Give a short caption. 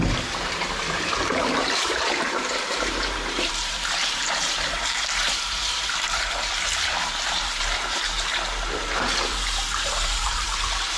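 Kitchen tap running steadily into a sink while dishes are scrubbed and rinsed by hand, with a few sharp knocks of crockery.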